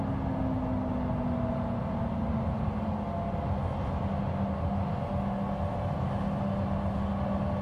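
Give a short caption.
A Jabodebek LRT train running at speed on its elevated track, heard from inside the car: a steady rumble of wheels on rail with an electric motor hum.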